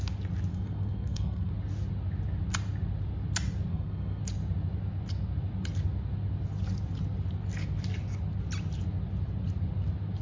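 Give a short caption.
Hands squishing, stretching and pressing slime, giving scattered sticky clicks and small pops.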